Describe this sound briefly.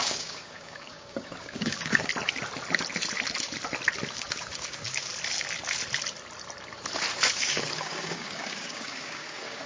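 Water splashing and trickling onto wet pavement as a lawn mower's fuel tank and fuel line are flushed out with hose water.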